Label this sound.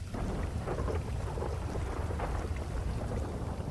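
thunder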